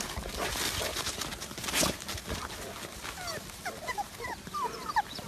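A litter of puppies whimpering and squeaking, many short high calls overlapping in the second half. There is one sharp knock a little over one and a half seconds in.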